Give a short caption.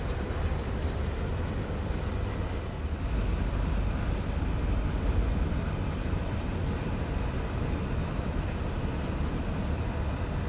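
Steady low rumble of a ferry's engines as the ship manoeuvres into its berth, with a faint mechanical hum on top.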